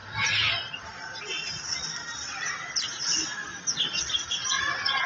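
Birds chirping in short, scattered calls, with a sharp click about three seconds in.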